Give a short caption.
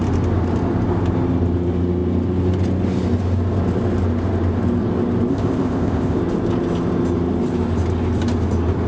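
Car engine running hard at track speed, heard from inside the cabin with tyre and wind noise; a steady drone whose pitch shifts a few times as speed changes.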